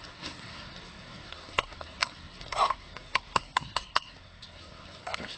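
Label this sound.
clicking objects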